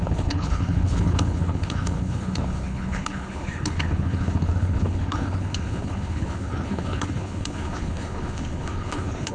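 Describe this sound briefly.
Walking on a paved street.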